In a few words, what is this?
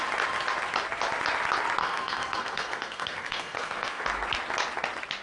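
clapping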